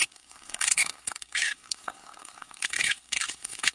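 Plastic RC transmission housing and parts handled and fitted together by hand: scattered light clicks with a few short squeaks.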